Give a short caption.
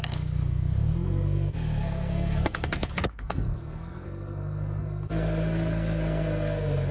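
A car's tyre rolling slowly over small objects on asphalt, one after another, with a low engine and tyre rumble and sharp crackling and crunching as each object is crushed.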